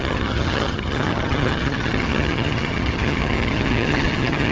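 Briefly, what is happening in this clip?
Mountain bike rolling fast down a gravel fire road: tyres crunching over loose gravel, small rattles from the bike, and wind buffeting the microphone.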